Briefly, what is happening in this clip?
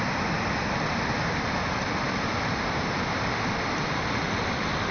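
Steady rushing of a full mountain creek tumbling over boulders in white-water rapids.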